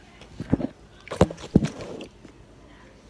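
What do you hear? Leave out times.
Handling noise from a phone recording: rubbing and a few sharp knocks.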